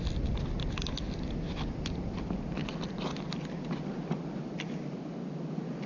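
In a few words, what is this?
fishing tackle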